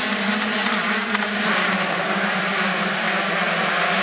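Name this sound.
dirt bike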